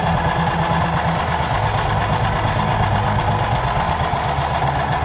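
Motorcycle engine idling with a steady, even low pulsing beat.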